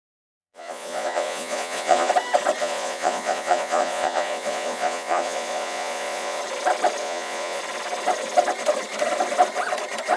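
Filament 3D printer at work: its stepper motors whir and chirp in quick, shifting pitches as the print head traces the part. It starts about half a second in.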